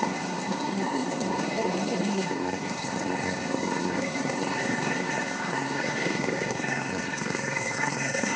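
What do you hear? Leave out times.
Electric vacuum pump running steadily, a constant hum with a high whine, as it pumps the air out of a glass bell jar.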